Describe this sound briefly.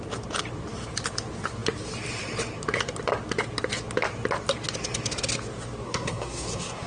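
Spoon scraping soft yogurt out of a plastic cup into a ceramic bowl.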